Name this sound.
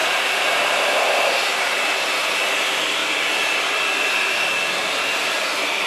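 electric blower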